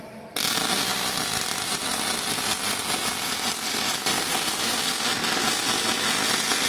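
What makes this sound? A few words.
welding arc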